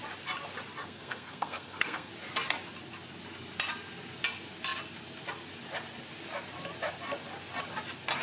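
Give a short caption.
Ham slices and onions sizzling on a flat steel griddle.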